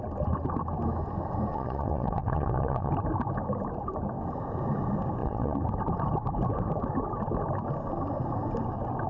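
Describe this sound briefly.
Steady, muffled underwater noise with gurgling from scuba divers' regulator bubbles, as heard by a camera beneath the surface.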